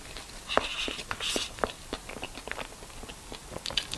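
Close-miked wet chewing and lip-smacking on a mouthful of soft cream cake: an uneven patter of small, sharp mouth clicks, with a couple of brief scrapes of a metal spoon through the cake and a breathy slurp near the end as the next spoonful goes in.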